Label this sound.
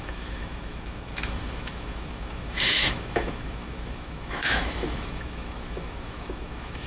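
alligator clips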